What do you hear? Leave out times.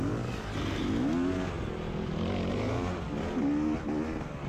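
Beta 300 two-stroke enduro motorcycle engine under hard riding, revving up and falling back again and again, with short throttle cuts between the climbs.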